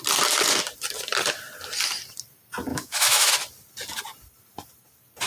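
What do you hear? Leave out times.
Dry paydirt gravel being raked and stirred by hand in a plastic gold pan.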